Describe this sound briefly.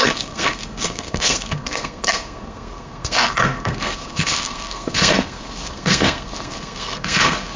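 Food-prep handling sounds: a wooden spatula scraping and pressing steamed kabocha through a metal mesh sieve, with many sharp taps and knocks against the sieve and bowl.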